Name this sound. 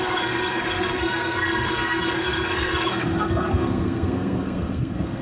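air horn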